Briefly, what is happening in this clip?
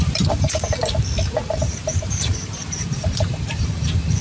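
Chopsticks and spoons clicking against bowls and metal pots as people eat, in scattered light taps, over a low rumble.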